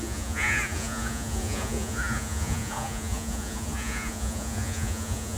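Several short bird calls, faint and spaced out, over a steady low hum and background rumble.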